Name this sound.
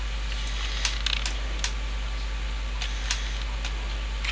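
computer mouse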